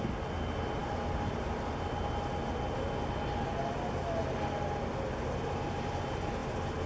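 Large container ship's engine droning steadily across the water as the ship heads out of the harbour: a low rumble with a faint steady hum above it, and a faint tone that rises and falls about halfway through.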